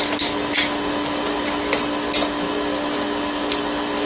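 Light, irregular clicks and taps of hands working an AMD stock CPU cooler and its retention clip on the motherboard mount, about half a dozen over the few seconds.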